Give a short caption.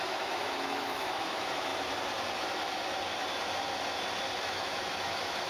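Monarch 10EE toolroom lathe running: a steady, even motor whir with a whine and hiss, unchanging in level.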